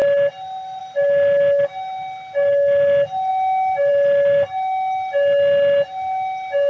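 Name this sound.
level-crossing alarm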